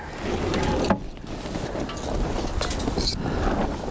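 A plastic tarp being pulled off a sawmill, rustling, with a few sharper crinkles, and wind on the microphone.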